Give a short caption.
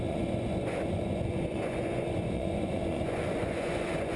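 Electric motor and propeller of a Skywalker 1900 FPV plane in flight, heard from a camera on board: a steady hum holding one pitch, over heavy rushing wind noise.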